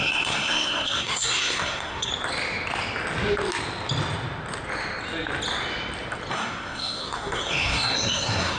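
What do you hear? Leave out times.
Table tennis balls ticking on tables and bats, many short irregular pings at differing pitches overlapping throughout, with indistinct voices in the background.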